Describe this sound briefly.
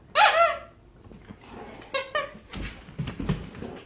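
Squeaker in a plush hedgehog dog toy squeaking as a dog bites it.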